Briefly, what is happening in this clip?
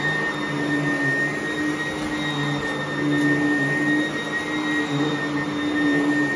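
Sanitaire vacuum cleaner running steadily while vacuuming carpet, with a steady high motor whine over a lower hum that wavers slightly.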